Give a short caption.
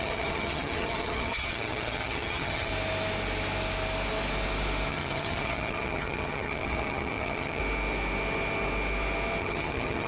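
Heavy tunnelling machinery running steadily: a shotcrete spray machine and transit mixer truck, a loud constant engine drone with a steady high whine, echoing in the tunnel. The sound shifts abruptly a few times.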